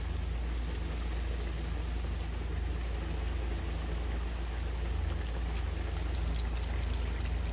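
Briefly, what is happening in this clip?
Breaded cutlets deep-frying in hot oil: a steady bubbling hiss over a constant low machine hum.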